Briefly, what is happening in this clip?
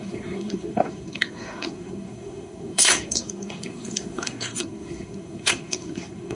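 Biting and chewing on a frozen blueberry ice lolly, crunching the ice.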